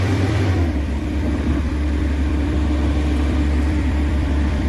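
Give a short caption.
IMER Mover 270 D EVO screed pump's diesel engine running steadily.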